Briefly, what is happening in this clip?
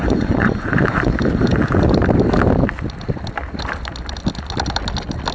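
Mountain bike rolling over a rough, rocky dirt trail, heard through a camera mounted on the bike: a dense, irregular rattle of knocks from the frame and wheels over a low wind rumble.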